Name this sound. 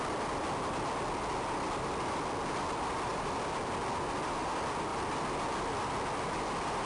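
freight train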